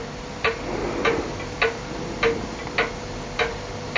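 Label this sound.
ticking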